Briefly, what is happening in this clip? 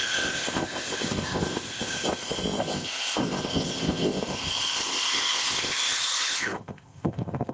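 Corded electric chainsaw running and cutting ice, a loud steady motor whine over harsh sawing noise.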